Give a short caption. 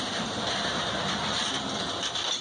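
Pakistan Railways passenger coaches rolling slowly past, wheels rumbling and rattling on the track.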